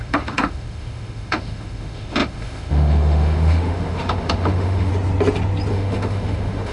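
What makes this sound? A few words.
knob fitting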